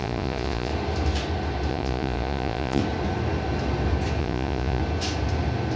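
Cabin running noise of an ASD BDe 4/4 electric railcar pulling out and rolling slowly: a steady low rumble with a faint steady whine and a few short, sharp clicks from the running gear on the track.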